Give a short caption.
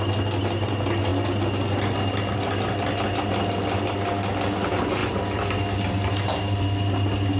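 Meat grinder running steadily with a constant hum, crunching dark crumbly sweets studded with hard candy bits as they are pushed out through the grinding plate, with small scattered crackles.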